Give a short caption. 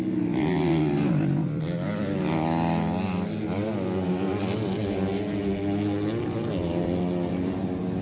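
Several grasstrack racing motorcycles running hard together, their engine pitch repeatedly rising and falling as they accelerate.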